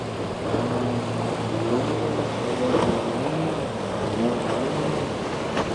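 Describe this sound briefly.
Motorboat engines running through rough inlet water, their pitch rising and falling in short swells over a steady wash of waves and wind.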